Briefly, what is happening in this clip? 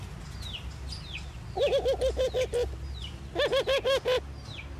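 Caged collared dove cooing.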